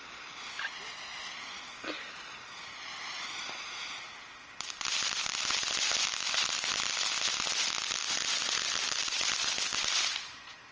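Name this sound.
sparkler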